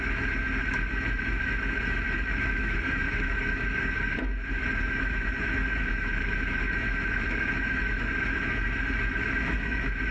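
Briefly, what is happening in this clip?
Dirt-track race car's engine idling steadily, heard from inside the cockpit, with a steady high whine over it and a single brief knock late on.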